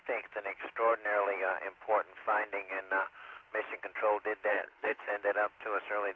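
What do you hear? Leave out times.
Speech only: a man talking continuously, heard through a narrow-band radio link.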